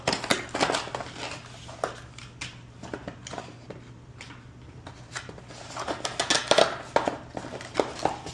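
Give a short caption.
Hands opening and handling a small cardboard accessory box and its contents: cardboard and packaging rustling and crinkling, with light taps and knocks.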